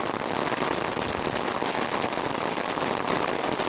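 Steady rain falling, a dense, even patter of many small drops.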